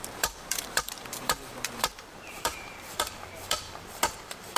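Axe hewing a split wooden board stood on end on a chopping block: a steady run of sharp chopping strikes, about two a second, some lighter than others.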